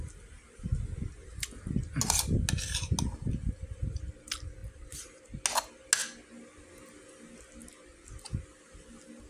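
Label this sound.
spoon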